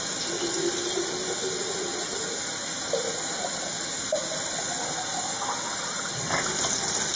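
Water running steadily from a faucet into a sink.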